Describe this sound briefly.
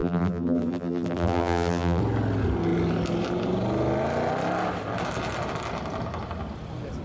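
Car engines running and accelerating through a tight corner one after another in slow traffic.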